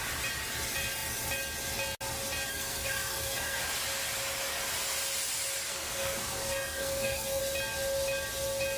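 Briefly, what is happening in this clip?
Steam locomotive hissing steadily.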